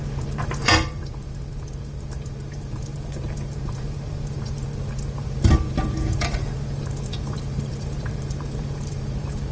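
Hot glass canning jars being lifted from a pressure canner with a jar lifter and set down on a towel: a sharp clink about half a second in, then a knock with a short ring about five and a half seconds in as a jar is set down. A steady low hum and faint crackling run underneath.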